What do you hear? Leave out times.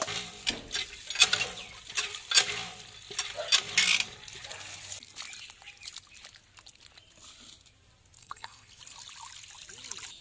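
Water from a cast-iron hand pump splashing and trickling into a steel bowl as sliced vegetables are rinsed.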